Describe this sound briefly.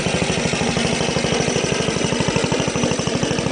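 Small air-cooled engine of a homemade walk-behind tractor running wound up with a steady, rapid firing beat as the machine is driven; the engine has to be kept at high revs to keep it from dying out.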